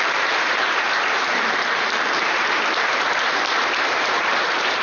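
Audience applause: a crowd of adults and children clapping steadily.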